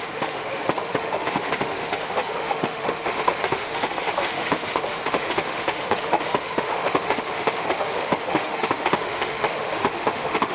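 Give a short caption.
Indian Railways WAP-7 electric locomotive hauling a passenger train past at speed.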